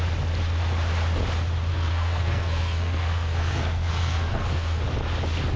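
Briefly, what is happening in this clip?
A boat's engine running steadily with a low drone, with wind buffeting the microphone and water rushing past.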